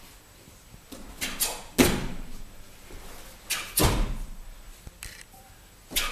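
Taekwon-do practitioners' feet landing heavily on the foam floor mats after jumping kicks, two loud thuds about one and a half and three and a half seconds in, each with a short echo, between sharper snaps of the uniforms from fast strikes and kicks, the last one near the end.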